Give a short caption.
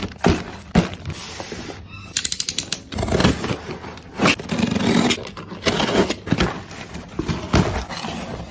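Hands opening a cardboard shipping box.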